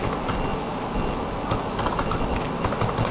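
Computer keyboard typing, faint, in a few short runs of keystrokes with pauses between them.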